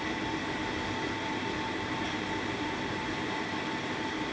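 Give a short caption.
Jet airliner engines and airflow heard from inside the passenger cabin while taxiing: a steady hum with several fixed whining tones.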